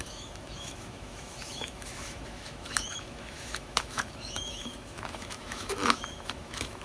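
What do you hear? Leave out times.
Photocards and clear plastic binder sleeves being handled.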